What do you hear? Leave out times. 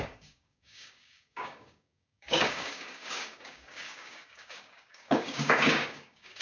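Flat-pack cabinet panels and cardboard packaging being handled: irregular rustling and scraping, broken by several sharp knocks as panels are set down on a table.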